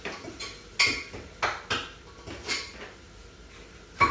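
Light metal clinks and knocks from the metal tubes and fittings of a garment rail being handled and fitted together: about five sharp knocks, each with a short ring, the loudest about a second in and near the end.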